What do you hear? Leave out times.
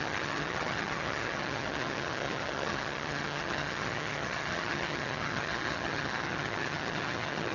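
Suzuki Swift Cup race car's engine running hard, its pitch climbing again and again as it pulls through the gears. Heard through an onboard camera mounted at road level, under a loud rush of wind and road noise.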